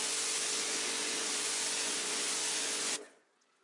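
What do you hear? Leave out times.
Pressure washer jet spraying water onto a brake disc and caliper: a loud steady hiss over a steady pump hum. It cuts off briefly, restarts, and stops again.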